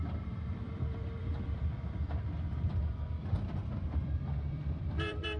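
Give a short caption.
Cabin noise of a Tata Magic van converted to electric drive, on the move: a steady low road rumble with a faint steady whine and no engine sound.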